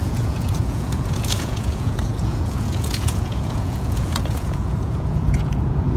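Scattered sharp crackles and clicks of dry reeds and stems being brushed and trodden through, over a low outdoor rumble. A steady low engine hum of a passing car comes in near the end.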